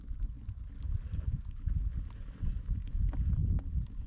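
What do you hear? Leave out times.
Water trickling and dripping from a plastic strainer heaped with freshly caught whitebait, with a few small ticks, under a louder irregular low rumble of wind buffeting the microphone.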